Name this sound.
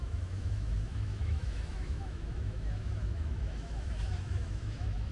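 street traffic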